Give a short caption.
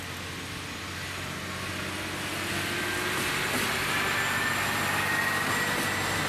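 ET122 diesel railcar pulling into a station and passing close by.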